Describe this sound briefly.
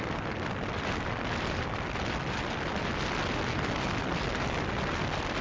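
1992 Kawasaki Zephyr 550 motorcycle riding steadily at road speed: constant wind rush on the bike-mounted microphone mixed with the engine running underneath.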